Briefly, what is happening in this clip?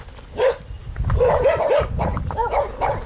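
A small dog barking over and over in quick runs through most of the stretch.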